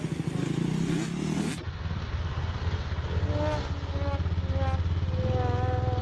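Several motocross bikes' engines running and revving. A deep, steady engine note sits under higher-pitched engines that rev up and down again and again as the small bikes pull away.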